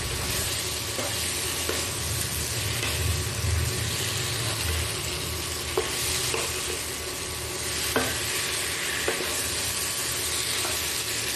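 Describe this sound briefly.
Chunks of potato and young jackfruit sizzling in hot oil and spice paste in a nonstick wok while being stirred and tossed with a spatula, which scrapes and taps the pan a few times. This is the frying stage after the masala has cooked down until the oil separates.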